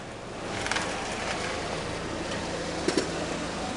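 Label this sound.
car engine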